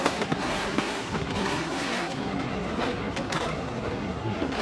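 Explosive demolition charges cracking in a rapid string as a concrete high-rise is imploded, merging into the continuous rumble of the tower collapsing.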